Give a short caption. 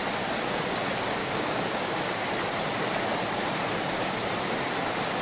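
Niagara Falls: a steady, unbroken rush of falling water, even throughout with no changes.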